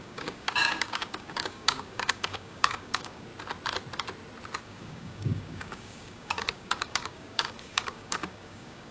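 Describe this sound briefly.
Typing on a computer keyboard.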